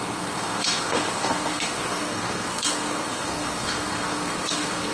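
A handful of short, sharp clicks and cracks, irregularly spaced, from eating crab legs close to the microphone: wet mouth clicks of chewing and the shell being snapped apart by hand. A faint steady low hum lies under them.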